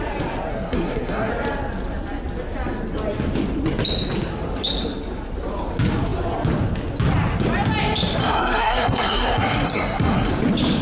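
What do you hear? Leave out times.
A basketball bouncing on a hardwood gym floor amid short high shoe squeaks and indistinct voices, all echoing in a large gym.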